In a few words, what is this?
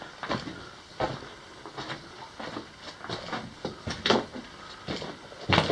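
footsteps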